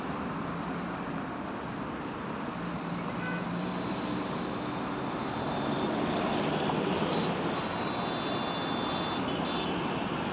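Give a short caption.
Steady traffic noise from a slow, congested queue of trucks and cars on a highway: engines running and tyres on the road.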